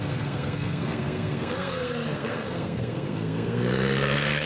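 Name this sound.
motorcycle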